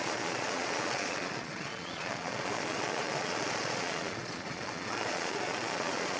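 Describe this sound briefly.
Loud, steady street-market din with motor traffic and faint voices.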